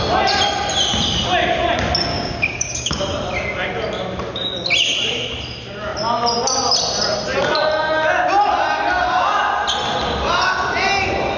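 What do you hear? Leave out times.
Indoor basketball game on a hardwood gym floor: the ball bouncing on the boards, short high sneaker squeaks, and players' voices calling out, all echoing in the large hall.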